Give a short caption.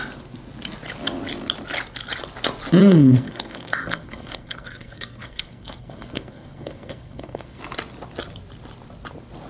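Close-up eating sounds: biting and chewing crispy fried chicken wings, with crunching of the fried coating and wet mouth sounds.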